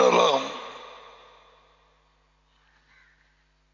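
A man's voice through a headset microphone: a few words ending about half a second in and fading away, then near silence.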